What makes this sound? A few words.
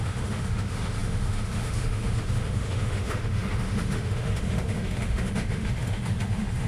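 train horn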